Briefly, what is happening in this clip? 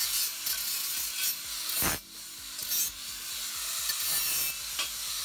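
A 4.5-inch angle grinder with a cutoff wheel cutting steel square tubing: a steady high whine over a harsh, hissing grind.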